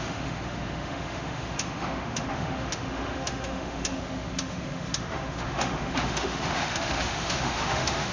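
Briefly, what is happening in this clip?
Excavator's diesel engine running steadily while sand and stones pour from its bucket through a metal screen into a dump truck's bed.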